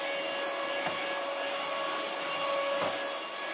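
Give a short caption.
Stick vacuum cleaner running steadily as it is pushed over a rug: an even motor whine over a high hiss.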